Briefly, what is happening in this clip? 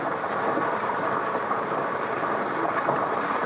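A car driving in the rain: a steady rush of tyres on a wet road mixed with rain on the car, even in level throughout.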